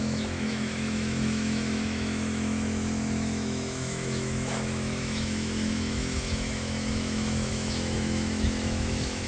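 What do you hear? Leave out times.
Motorised water sprayer running steadily, its pump giving an even hum over the hiss of the spray as it mists water.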